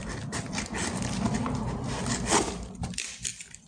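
Cardboard box being handled and opened by hand: a dense run of scraping and rubbing, with a sharp crack about two and a half seconds in, then quieter scrapes near the end.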